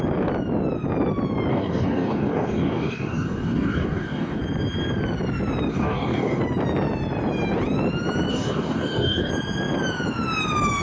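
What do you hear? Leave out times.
Ambulance wail siren on a Fiat Ducato ambulance. Each cycle rises quickly, holds.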